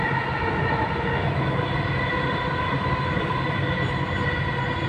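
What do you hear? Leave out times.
Dubai Metro train running along the track, heard from inside the carriage: a steady rushing rumble with several steady high tones over it.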